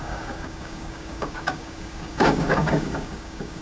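Plastic parts being handled and fitted by hand: a few light clicks, and a short scraping rustle a little over two seconds in, the loudest sound.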